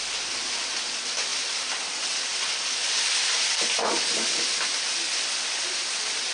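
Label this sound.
frying shrimp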